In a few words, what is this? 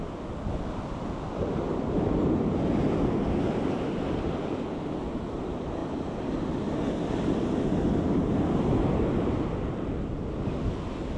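ocean surf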